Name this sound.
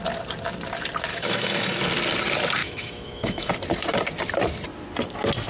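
liquid pouring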